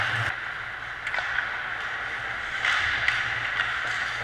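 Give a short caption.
Ice hockey rink sound.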